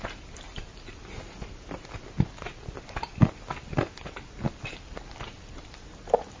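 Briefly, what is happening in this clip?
Close-miked chewing and biting of pressure-cooked bone-in chicken in tomato sauce.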